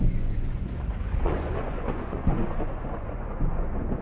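Low rumble of thunder with a faint rain-like hiss, swelling a few times.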